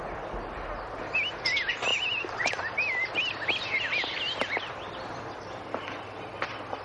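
A songbird singing a run of quick warbling, wavering chirps for a few seconds, starting about a second in. Behind it is a steady outdoor hiss and a few scattered light ticks.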